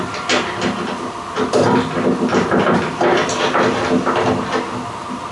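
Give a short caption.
Irregular light clicks and metallic rattles of a chainsaw chain and guide bar being handled as the chain is fitted around the bar and drive sprocket of a Baumr-AG SMX120 pole saw.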